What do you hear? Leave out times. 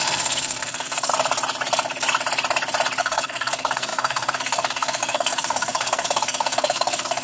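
Scroll saw running, its fine blade cutting intricate fretwork in paper-patterned plywood: a steady rapid chatter of blade strokes over a constant motor hum.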